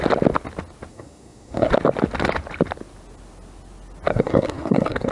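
Eurasian jay bathing in a shallow bin-lid bird bath: three bouts of quick splashing, about two seconds apart, each lasting around a second, as it beats the water with its wings and body.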